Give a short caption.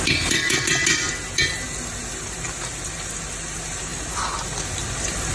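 A metal spoon clanking against a steel cooking pot several times in quick succession while garlic paste is stirred into frying onions, with a faint sizzle between the strikes.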